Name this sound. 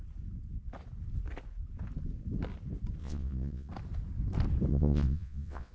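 footsteps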